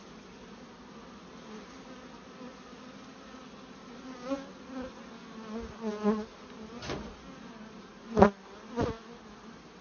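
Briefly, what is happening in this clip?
Carpathian honeybees buzzing around the open hive, with bees flying close past the microphone several times in rising and falling sweeps. A few sharp knocks cut through.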